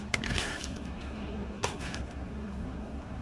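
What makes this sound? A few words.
seaweed sheet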